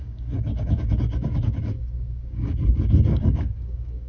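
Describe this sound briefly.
Oil pastel scratching across construction paper as leaves are coloured in, in several spells of quick back-and-forth strokes with short pauses between.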